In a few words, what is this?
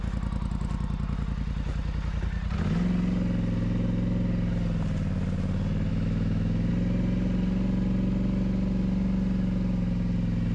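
ATV engine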